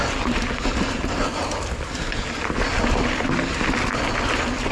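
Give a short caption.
Mountain bike rolling down a dirt forest singletrack: tyres on dirt, leaves and roots, with frequent knocks and rattles from the bike over the bumps.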